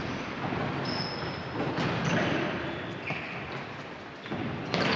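Futsal play on a wooden gym floor: the ball being kicked and bouncing, with sharp knocks about two seconds in and near the end, and short high squeaks of sneakers on the boards.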